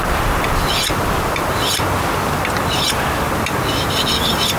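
Knife edge stroked across the fine side of a Fallkniven CC4 ceramic pocket whetstone, used dry: short, bright scrapes about once a second, a little quicker near the end.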